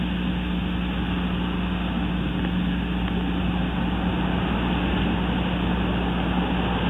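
Steady hiss with a constant low hum, unchanging throughout: background noise from a nest camera's microphone, with no eagle calls.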